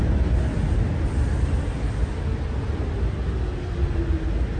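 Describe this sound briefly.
New York City subway train pulling into an elevated station: a heavy low rumble of the cars rolling over the rails.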